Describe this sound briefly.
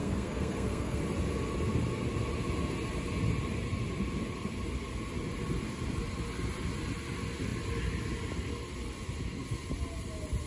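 JR Central electric commuter train running into the platform and braking to a stop.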